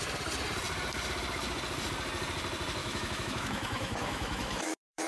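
Motorcycle engine running as the bike rides slowly, with a steady, evenly pulsing exhaust beat. The sound cuts off suddenly near the end.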